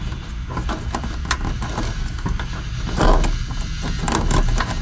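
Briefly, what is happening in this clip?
Scattered small clicks, knocks and rattles of hands working on a PTAC unit's wiring and spade terminals.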